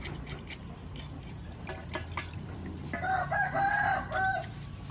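A knife scraping scales off a fish in a run of short, quick strokes. About three seconds in, a rooster crows in several linked notes, louder than the scraping, for about a second and a half.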